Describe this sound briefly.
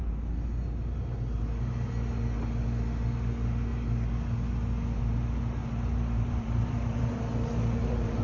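BMW E30's M20 inline-six, fitted with Dbilas Dynamic individual throttle bodies, idling steadily with the hood open.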